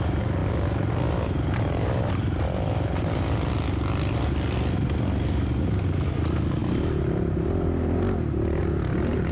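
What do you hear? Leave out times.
Race ATV's engine heard close from on board, running hard along a rough dirt trail, its revs rising and falling as the rider works the throttle. The chassis rattles, with occasional sharp knocks over bumps and roots.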